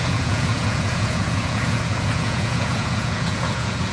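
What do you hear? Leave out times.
Pickup truck engine running steadily while it tows a shed on a trailer, with a few faint short chirps later on.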